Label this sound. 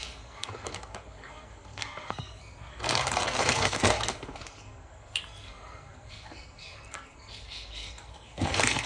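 plastic bag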